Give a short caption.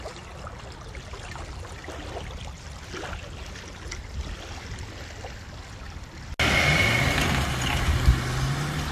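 Wind rumbling on the microphone.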